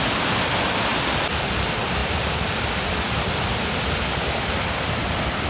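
Steady rush of water from a slide waterfall pouring down a bare rock face at high flow, easing slightly after about a second and a half.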